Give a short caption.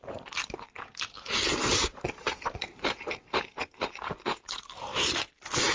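Close-miked eating: wet chewing and smacking with many short crunches and bites. Several louder, drawn-out slurps come from black bean noodles being sucked in.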